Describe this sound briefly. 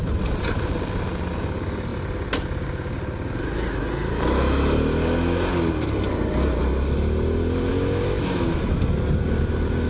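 Motorcycle engine running under way with wind rushing over the microphone.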